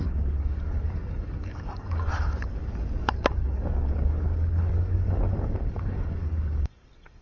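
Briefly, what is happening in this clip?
Wind buffeting an outdoor microphone.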